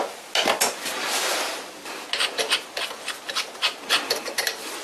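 A twist drill being taken out of a tool-post drill chuck by hand: two sharp metal clicks near the start, a short rubbing sound, then a run of light metallic clicks and scrapes as the chuck is loosened and the bit handled.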